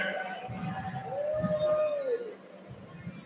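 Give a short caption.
A man singing long, held notes a cappella into a microphone through the hall's sound system.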